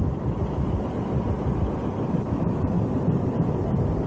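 Steady low rumble of a diesel train running.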